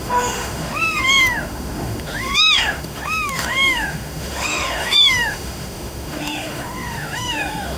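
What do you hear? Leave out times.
Newborn kittens mewing over and over.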